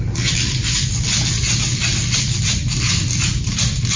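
A ratcheting hand driver clicking in a steady run, about four or five clicks a second, as a 3 mm Allen screw on the motorcycle's airbox is backed out.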